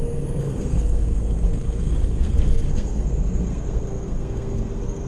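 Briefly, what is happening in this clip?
Irisbus Crossway coach heard from inside the passenger cabin on the move: a low engine rumble whose pitch shifts several times as it pulls and changes speed, with a faint high whine that rises and falls. A few short hisses or knocks.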